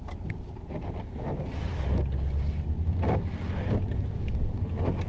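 Inside the cabin of a moving 1991 Cadillac Brougham: a steady low rumble of engine and road noise that grows louder about one and a half seconds in, with several short rushing noises on top.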